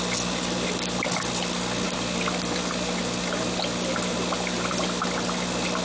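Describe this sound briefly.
Aquarium water trickling and bubbling steadily over a steady low hum, with many small scattered ticks and pops.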